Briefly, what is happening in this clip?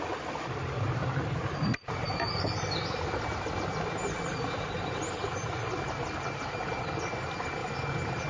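Steady outdoor ambience with a thin, continuous high-pitched insect drone over a hiss, and scattered light clicks and crackles from hands peeling garlic cloves.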